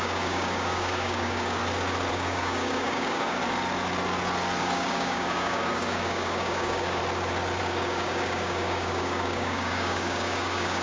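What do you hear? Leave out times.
NJ Transit diesel locomotive idling: a loud, steady low engine hum with several steady higher tones over it.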